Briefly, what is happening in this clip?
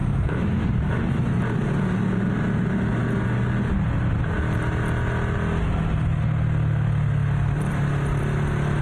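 Ducati Scrambler's air-cooled 803 cc L-twin running through a Termignoni full-system exhaust, cruising at motorway speed with a loud, fairly steady exhaust note.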